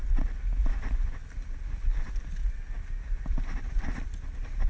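Irregular footsteps and rustling through bankside grass and brush over a steady low rumble.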